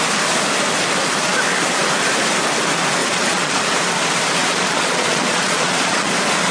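Steady rushing of a mountain creek's water.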